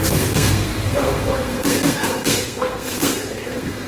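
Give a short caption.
Gloved punches smacking into handheld focus mitts during pad work: sharp slaps coming in quick combinations of two or three.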